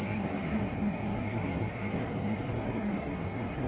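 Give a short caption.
Interior running noise of an E5-series Shinkansen car: a steady, even rumble and rush. A faint high tone runs through it.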